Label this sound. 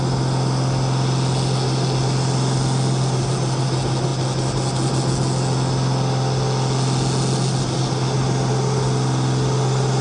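tractor engine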